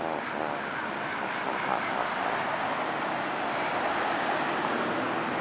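Road traffic: a motor vehicle passing on the street, a steady noise of engine and tyres that swells right at the start and holds.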